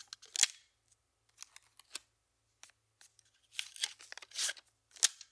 Sound effects > Objects / House appliances
Pulling tape
Pulling and tearing off pieces of tape